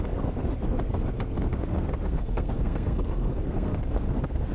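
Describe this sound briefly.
Wind buffeting the microphone through the open window of a moving vehicle, a loud steady roar over the vehicle's road and engine noise. It cuts in abruptly a moment in.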